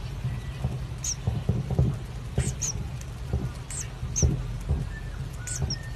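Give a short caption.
Common kingfisher calls: about a dozen short, high squeaks, each sliding down in pitch, at irregular intervals over a steady low hum and a few soft thumps.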